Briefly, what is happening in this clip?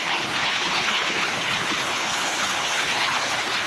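Steady hiss of rain falling, with two brief faint clicks.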